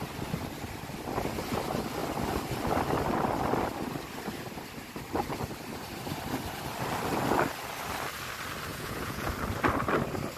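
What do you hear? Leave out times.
Stormy Black Sea surf: waves breaking and washing up a pebble beach in a continuous roar that swells with each wave.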